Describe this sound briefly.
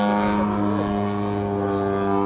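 Desert Aircraft 100 cc twin-cylinder two-stroke gasoline engine and propeller of a large radio-controlled Yak 54 aerobatic model, running at high throttle in flight.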